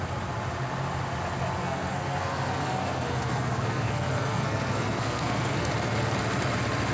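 Engine of a Tucker Sno-Cat running steadily as the tracked snow vehicle drives closer, growing gradually louder.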